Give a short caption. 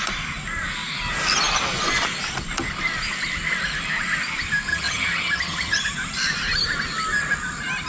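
Birds calling and chirping from the riverbank trees.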